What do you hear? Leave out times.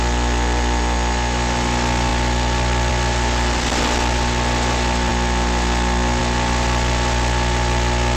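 Brushless electric motor and 7x4 propeller of an FPV model plane running steadily at cruise throttle: a constant hum with a high whine over hiss.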